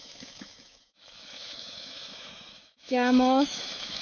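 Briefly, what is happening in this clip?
Sliced onion, carrot and tomato sizzling in hot oil in a frying pan.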